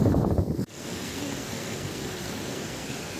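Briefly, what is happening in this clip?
Waterfall rushing.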